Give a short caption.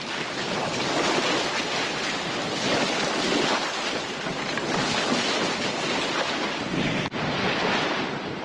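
Water rushing and splashing along a sailboat's hull as it cuts through waves under sail, swelling and easing with each wave, over heavy wind buffeting on the microphone.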